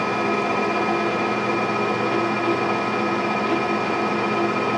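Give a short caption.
South Bend engine lathe running steadily, a constant hum with several steady whining tones from the motor and gearing.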